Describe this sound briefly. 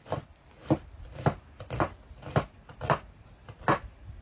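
Chopping on a cutting board.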